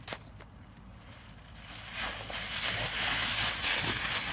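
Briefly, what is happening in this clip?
Dry fallen leaves and dead grass rustling and crunching as a dog roots through the leaf litter with its nose.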